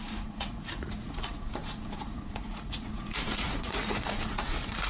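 Folding knife blade cutting into the plastic shrink-wrap on a CD case, with scattered light clicks, then the thin plastic film crinkling as it is peeled off the case from about three seconds in.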